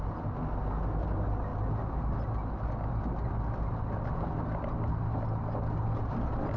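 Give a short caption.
1991 BMY M925A2 6x6 military truck driving off-road, heard from inside the cab. Its Cummins 8.3-litre six-cylinder turbodiesel runs steadily under load. A few knocks from the truck going over bumps come through.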